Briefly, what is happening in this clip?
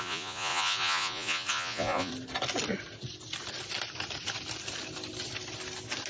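Paper strips rustling, crinkling and clicking as they are looped and pressed into a paper chain.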